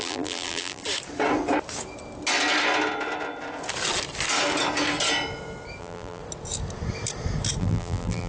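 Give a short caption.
Steel grill cooking grate and coiled metal spring handle covers clanking and scraping against each other as the springs are fitted onto the grate's wire handles.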